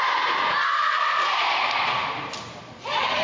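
Cheerleading squad shouting a cheer together in long, loud phrases, with a few sharp impacts in between.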